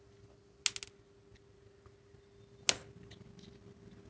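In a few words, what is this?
shock machine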